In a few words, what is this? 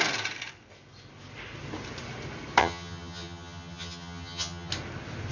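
power tool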